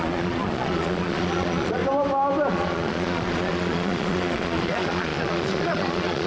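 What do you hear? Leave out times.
Excavator's diesel engine running steadily while its boom holds a man-cage aloft, under the murmur of voices from an outdoor crowd.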